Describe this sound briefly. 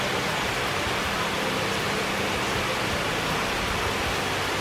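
Small waterfall cascading over rock ledges into a stream, giving a steady, even rush of water.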